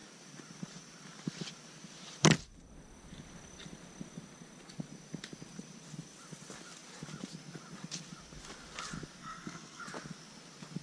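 Footsteps of hikers on a dirt trail, soft scuffs and ticks, with one loud sharp thump about two seconds in. A faint steady high tone runs underneath.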